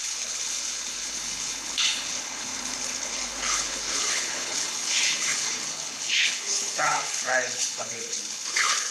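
Hot stir-fried spaghetti sizzling in a stainless steel pan as metal tongs lift it out and scrape and clink against the pan. There is one sharp metal clink about two seconds in.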